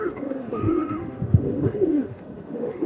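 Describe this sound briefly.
A flock of domestic pigeons cooing continuously, many low coos overlapping one another.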